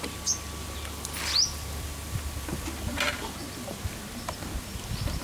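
Scattered light clinks of a steel slotted ladle against an iron kadai, with a bird chirping, a short rising call about one and a half seconds in.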